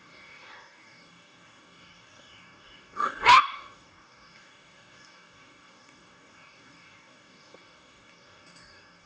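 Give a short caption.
A puppy barking in short, sharp, high yaps.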